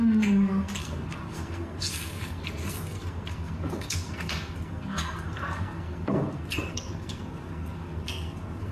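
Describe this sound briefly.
Hands peeling boiled shrimp and crab shells and mouths eating: wet squishing, small clicks and cracks of shell, and smacking.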